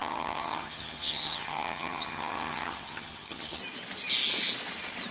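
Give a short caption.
An African buffalo herd on the move.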